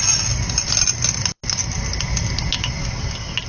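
Mustard seeds in hot oil in a steel kadai, sizzling faintly with scattered small pops and crackles as they begin to splutter: the sign that the oil is hot enough for tempering.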